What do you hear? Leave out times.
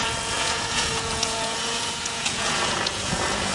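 HD-750 electric model helicopter flying aerobatics.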